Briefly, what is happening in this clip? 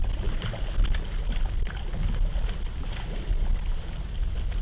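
Heavy wind rumble on the microphone over irregular splashing of a hooked bass thrashing at the water's surface as it is netted beside the boat.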